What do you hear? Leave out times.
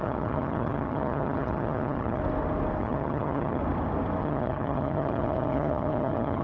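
Heavy-haul truck's diesel engine running steadily under load as it slowly pulls a long multi-axle trailer, with tyre and gravel rumble. A steady tone comes and goes over the first two-thirds.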